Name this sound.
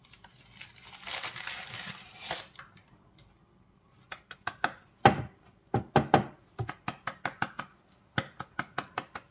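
piping bag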